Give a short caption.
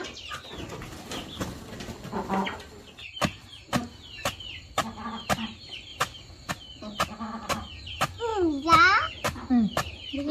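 Chickens clucking over a constant high, rapid peeping chatter, with scattered sharp knocks.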